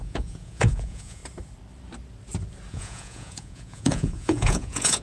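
Knocks and rattles of things being handled inside a camper van: one sharp knock about a second in, then a quick cluster of knocks and clatter near the end.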